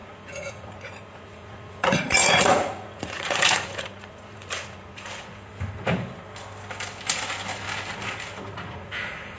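Kitchen items clattering as they are handled, loudest in a quick cluster of knocks about one and a half seconds in, then further scattered knocks and a stretch of lighter clinking and rustling near the end.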